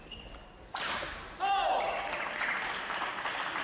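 Badminton rally in an indoor hall: a sharp racket strike on the shuttlecock about a second in, then court shoes squeaking on the floor as the players move.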